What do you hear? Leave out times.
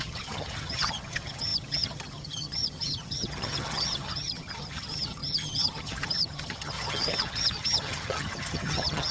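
A large mixed flock of gulls and terns calling, many short, high calls overlapping without a break.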